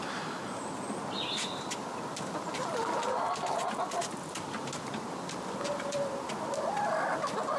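Chickens clucking quietly: one run of clucks about two and a half seconds in and another from about five and a half seconds in, over scattered small clicks.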